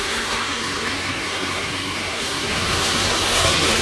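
Road traffic on a wet road: tyres hiss on the wet asphalt under the hum of engines. It grows louder in the second half as a van passes close by.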